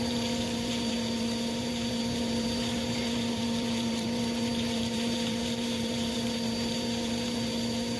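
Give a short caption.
Vacuum cleaner running steadily, a constant motor whine over the rush of its suction.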